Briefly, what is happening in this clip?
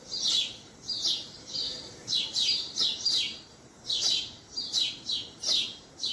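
Sparrows chirping: short, high chirps in quick clusters, with a few brief lulls.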